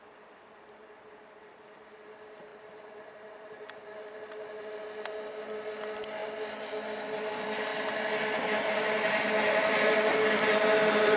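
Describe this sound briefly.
Two-car Train jaune, a metre-gauge electric train, running past on its mountain track.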